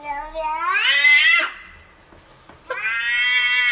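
Domestic cat meowing in long, drawn-out calls. The first call rises in pitch and breaks off about one and a half seconds in. After a short pause, a second long call begins near the end.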